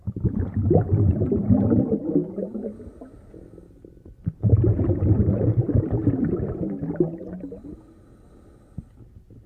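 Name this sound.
bubbles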